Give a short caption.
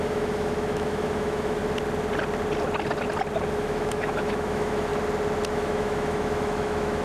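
A steady engine-like mechanical drone.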